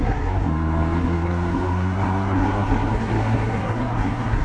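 BMW R1250R's 1254 cc boxer twin pulling hard under acceleration, its note climbing steadily and then dropping about three and a half seconds in as it shifts up a gear. Heard from inside the rider's helmet, under wind rush.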